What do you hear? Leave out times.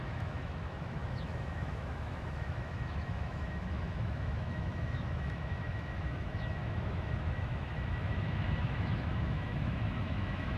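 Jet airliner engines running.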